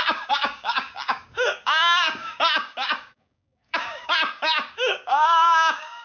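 A woman laughing loudly and hysterically in two long, high-pitched bouts, with a short pause between them.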